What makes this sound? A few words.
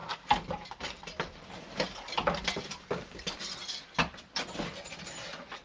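coat hangers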